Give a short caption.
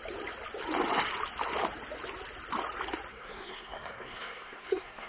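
Insects buzzing in a steady high whine over water splashing and sloshing as a hand net is worked through a shallow stream.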